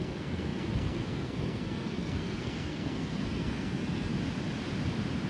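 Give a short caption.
Ocean surf breaking and washing up the beach, mixed with wind noise on the microphone; a steady noise with no separate events standing out.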